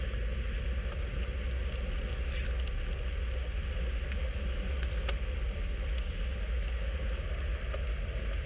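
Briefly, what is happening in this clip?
Steady wind rush buffeting a bike-mounted camera's microphone, with tyre hum, as a road bike rolls at about 35 km/h.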